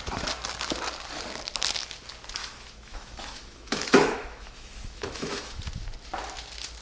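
Rustling, crinkling and knocking handling noises, with a louder burst of noise about halfway through.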